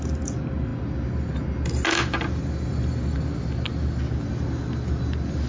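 A small metal part clinks onto a hard surface once, with a brief rattle and ring, about two seconds in, over a steady low hum.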